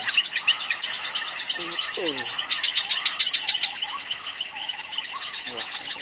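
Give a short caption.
Insects chirring: a steady high-pitched whine.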